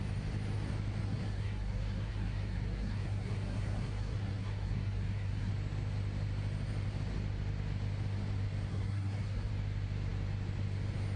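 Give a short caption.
Piper PA28-161 Warrior's four-cylinder engine and propeller droning steadily in the cabin on final approach.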